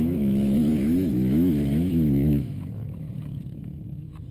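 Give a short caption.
Motocross bike engine revving up and down in quick waves.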